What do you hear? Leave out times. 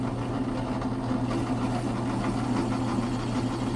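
Drill press motor running at a steady speed while a 5/16-inch twist bit bores out the centre hole of a small wooden pulley.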